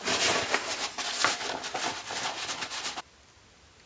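Waxed canvas pouch being handled and turned the right way out, a dense scratchy rustling of stiff fabric that cuts off abruptly about three seconds in, leaving near silence.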